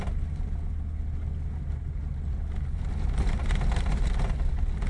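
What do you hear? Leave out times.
Vehicle driving on a dirt road, heard from inside the cab: steady low engine and road rumble.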